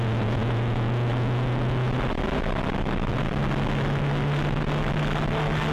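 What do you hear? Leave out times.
Race car engine heard from inside the cockpit while lapping.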